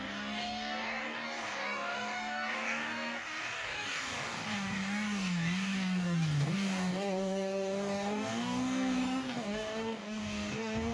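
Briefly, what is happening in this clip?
Opel Kadett C Coupé rally car's engine revving hard as it passes.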